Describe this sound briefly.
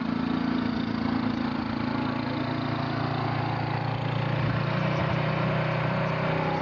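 Two-stage snowblower's small gasoline engine running steadily under load as its auger and impeller chew through a deep snow drift and throw the snow out of the chute.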